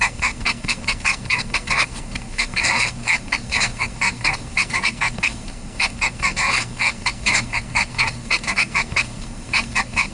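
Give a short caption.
Marker pens writing on paper.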